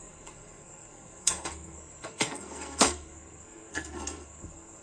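Several sharp knocks and clinks of cookware being handled on a stovetop, the loudest about three seconds in, over a steady faint high-pitched tone.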